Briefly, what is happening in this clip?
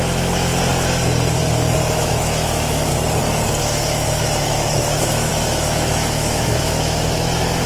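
ATV engine running steadily while the quad is ridden along a dirt trail, a low, even drone whose pitch wavers only slightly.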